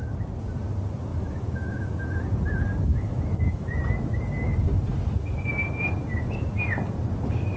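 A person whistling a tune in held notes, over a steady low rumble.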